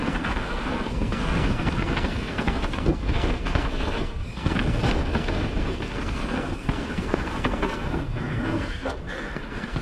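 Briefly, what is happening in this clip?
Mountain bike riding down a dirt singletrack, heard from a chin-mounted action camera: tyres rolling over the trail, the bike rattling with scattered knocks, and wind rushing over the microphone.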